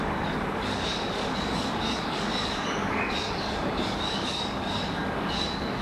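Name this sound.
birds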